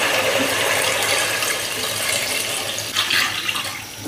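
Water poured from a jug into a pot of browned mutton, a steady splashing pour that thins out and fades in the last second or so.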